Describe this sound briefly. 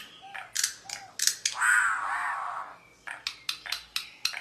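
Campo troupials (corrupião) singing: a run of clear whistled notes mixed with harsh, noisy notes and sharp clicks.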